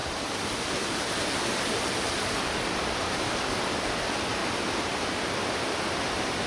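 Waterfall rushing, a steady, even noise of falling water.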